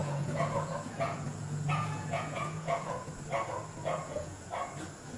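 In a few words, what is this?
animal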